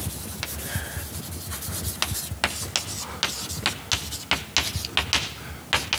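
Chalk writing on a blackboard: a string of quiet, irregular taps and short scrapes as letters and symbols are written, coming faster in the second half.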